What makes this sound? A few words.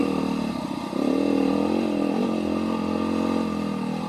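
dirt bike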